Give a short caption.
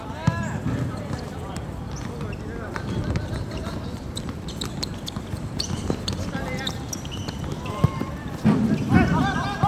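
Players' shouts and calls across a football pitch, with scattered sharp thuds of the ball being kicked and a steady outdoor background.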